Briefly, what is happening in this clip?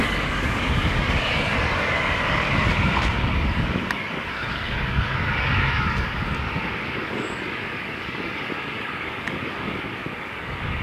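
Aircraft engines running at an airfield: the steady rush and rumble of a Cessna Citation CJ3's turbofan engines as it moves along the runway, mixed with a twin-turboprop airliner taxiing with its propellers turning.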